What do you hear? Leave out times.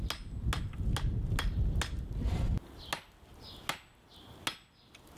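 Blacksmith's hand hammer striking a red-hot railroad-spike axe head on a steel anvil.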